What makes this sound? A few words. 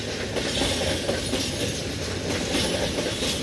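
freight train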